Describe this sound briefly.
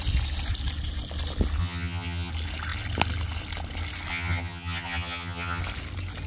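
Water running steadily from a garden hose, pouring and trickling onto waterlogged soil and into puddles.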